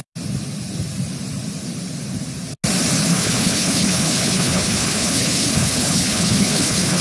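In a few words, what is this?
floodwater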